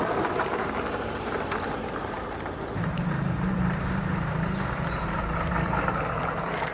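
Electric RC car, a Larlo 1/14 truggy inside a DIY chassis, driving over asphalt: a steady rushing noise of motor and wheels on the road, with a lower hum joining about two and a half seconds in.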